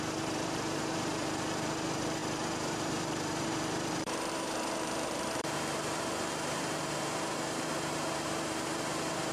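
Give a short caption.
J.P. Sauer WP311L ship's air compressor running steadily: a loud, even machine noise with a steady hum.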